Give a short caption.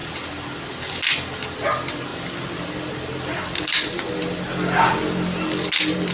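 Popsicle-stick hidden blade mechanism snapping out and back, with about seven sharp wooden clacks at uneven gaps.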